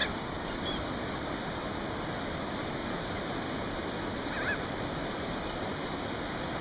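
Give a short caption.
A flock of gulls calling overhead.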